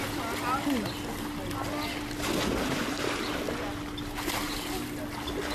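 Swimming-pool water sloshing and splashing lightly as people move in the water, over a steady low hum.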